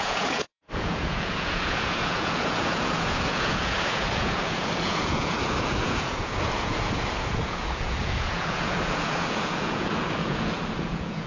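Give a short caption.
Small surf waves breaking and washing over the sand around the wader's feet, with wind buffeting the microphone.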